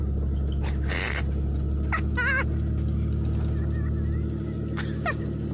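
Pickup truck engine running steadily while towing a sled, a low even hum. Over it come a short rushing burst about half a second in, then a brief high wavering call and, near the end, a short falling call.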